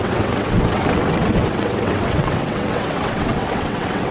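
Helicopter rotors and turbine engines running as the helicopter hovers low and settles toward the helipad. A loud, steady chopping roar is joined by a steady high whine.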